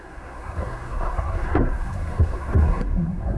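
Underwater sound picked up by a diver's camera at the sea bottom: a low rumble with a few dull knocks about one and a half and two and a half seconds in, then a steady low drone near the end.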